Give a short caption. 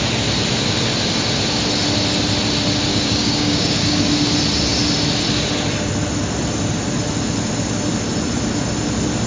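PURUI 800 kg/h single-screw plastic recycling granulating line running: a loud, steady industrial machine noise with a low hum and a high hiss.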